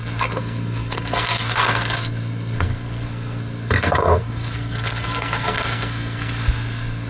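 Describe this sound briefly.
Plastic wrapping rustling and crinkling in short spells as a heavy metal replica championship belt is unwrapped by hand.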